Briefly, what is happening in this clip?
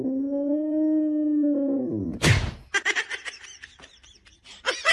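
A dog howling.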